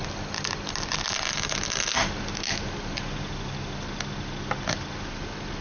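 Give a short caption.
Small clicks and taps of a replacement LCD panel being handled and pressed into a Sony Xperia E4's plastic frame.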